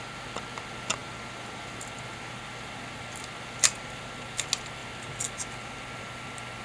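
Scattered light clicks and taps from hands handling a camera, over a steady hiss with a faint thin tone; the sharpest click comes about three and a half seconds in, with a few smaller ones soon after.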